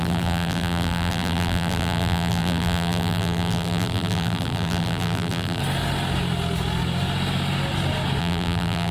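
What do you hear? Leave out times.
John Deere tractor's diesel engine running steadily under load as it pulls a rotary tiller through wet paddy soil, its pitch shifting slightly now and then.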